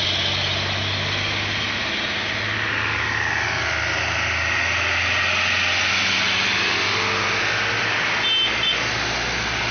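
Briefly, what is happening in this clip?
A line of sugarcane-laden diesel trucks passing close by one after another, their engines pulling under load with steady tyre and road noise.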